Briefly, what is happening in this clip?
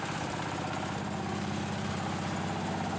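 Small compact tractor's engine running steadily, with a rapid, even clatter, as the tractor drives along carrying passengers.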